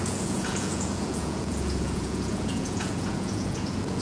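Hot cooking oil sizzling in a saucepan as food fries, a steady crackle with many small scattered pops.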